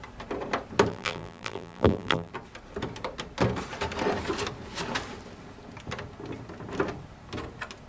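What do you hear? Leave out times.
Rear plastic cover of an HP Pro 3420 all-in-one computer being prised open by hand, giving many irregular sharp clicks and cracks as it comes away from its latches.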